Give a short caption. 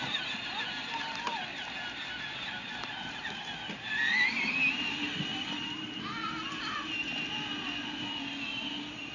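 Battery-powered ride-on toy UTV driving.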